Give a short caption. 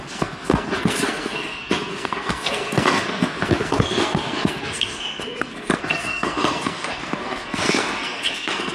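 Tennis balls struck by racquets and bouncing on an indoor hard court: a run of sharp, irregular knocks, with a few short, high sneaker squeaks and footsteps.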